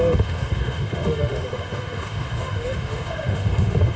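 Honda SP125 motorcycle's single-cylinder four-stroke engine running steadily while riding at about 32 km/h, heavy with wind rumble on the phone microphone. A brief steady tone sounds right at the start.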